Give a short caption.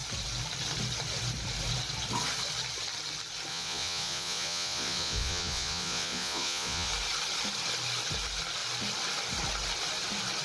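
Diced potatoes frying in hot oil in a kadai, a steady loud sizzle.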